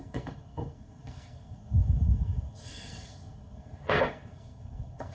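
Light clicks and handling as a coffee cup is slid out from under a Nespresso machine's spout and set down on the counter, with one sharp knock a little over four seconds in.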